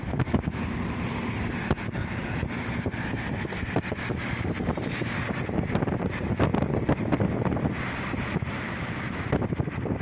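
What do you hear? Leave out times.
Steady road and wind noise of a car driving at speed, heard from inside the car.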